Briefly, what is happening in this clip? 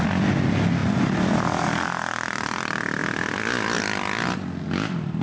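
Racing quad (ATV) engines revving up and easing off again and again as they run the trail.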